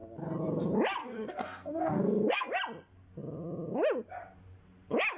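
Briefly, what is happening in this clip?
Small long-haired dog barking and whining in about five bouts, its calls rising and falling in pitch. It is frightened by fireworks going off outside.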